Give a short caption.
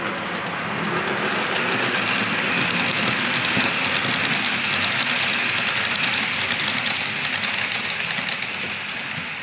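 Model train passing on the track.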